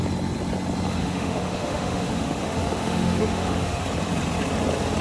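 Motorcycle engine running steadily at low speed, an even hum with no revving.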